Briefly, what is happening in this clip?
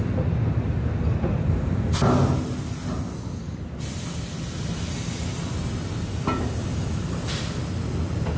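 Steady low rumble of drilling rig machinery while a joint of drill pipe is lowered down the V-door ramp during rig-down.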